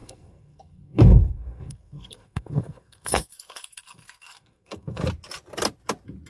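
One heavy thump about half a second in, then the jangle and clicks of a car key and keyring being fitted and turned in a Suzuki Liana's ignition, with a few more light clicks near the end.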